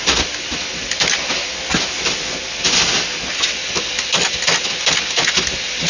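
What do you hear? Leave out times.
Welded wire mesh being stapled to a wooden frame and trimmed: a run of sharp metallic clicks and snaps at irregular intervals, some in quick pairs, with the mesh rattling.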